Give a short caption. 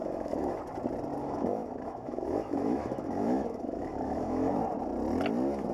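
KTM 300 XC-W two-stroke dirt bike engine, fitted with an added clutch weight, revving up and down as it pulls up a steep rocky trail, with scattered knocks and scrapes.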